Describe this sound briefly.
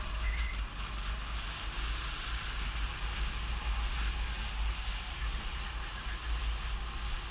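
Go-kart engine running at speed on a wet track, heard from on board, under a heavy low rumble of wind buffeting the microphone.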